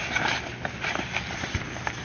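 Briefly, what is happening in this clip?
Loose sheets of thin printed paper rustling and crackling faintly as they are leafed through by hand.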